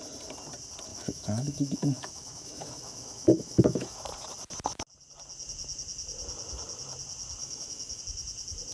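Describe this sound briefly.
A steady high-pitched insect chorus drones without pause.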